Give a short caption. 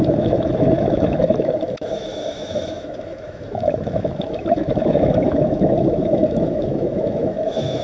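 Scuba diver breathing through a regulator underwater: a short hiss of inhaled air.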